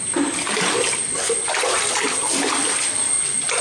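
Fish splashing at the surface of a cement fish tank: a run of irregular splashes starting under a second in.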